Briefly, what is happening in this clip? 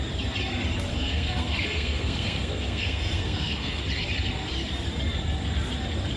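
Steady low outdoor rumble.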